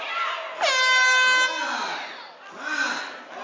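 An air horn sounds once for a little under a second, about half a second in, signalling the end of the round. Crowd shouting and voices carry on around it.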